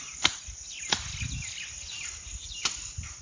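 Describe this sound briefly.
Irregular sharp snaps and rustling as CO3 grass is cut by hand with a sickle, over a steady high buzz of insects.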